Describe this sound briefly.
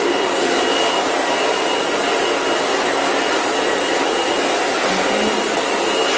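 Handheld hair dryer running steadily, blowing air through short hair as it is brushed.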